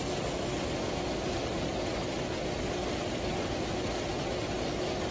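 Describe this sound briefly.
Car engine idling steadily with a low rumble and hum.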